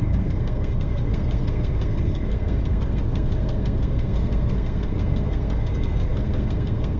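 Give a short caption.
TEM2 diesel locomotive's six-cylinder diesel engine running steadily, a deep even rumble heard from inside the cab.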